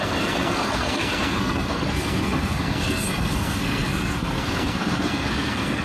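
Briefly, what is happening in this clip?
Double-stack intermodal container cars of a Florida East Coast freight train rolling past: a steady rumble of steel wheels on the rails, with scattered clicks as the wheels cross rail joints and a faint wavering wheel squeal.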